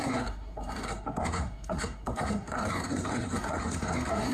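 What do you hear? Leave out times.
Wooden pestle grinding umeboshi plum flesh in a ceramic suribachi mortar: continuous, uneven scraping and rubbing of wood against the bowl, with a few brief pauses.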